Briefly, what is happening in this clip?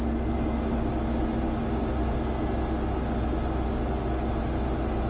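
A 50-ton mobile crane's diesel engine running steadily, heard from inside its cab: an even, low drone with a few steady hum tones.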